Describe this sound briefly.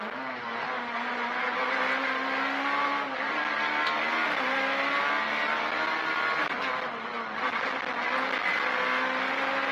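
Rally car engine heard from inside the cockpit at full stage pace, revs climbing hard again and again with quick drops between, as at gear changes.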